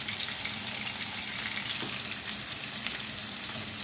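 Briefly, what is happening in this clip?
Whole bisugo (threadfin bream) frying in hot oil in a pan: a steady, crackling sizzle.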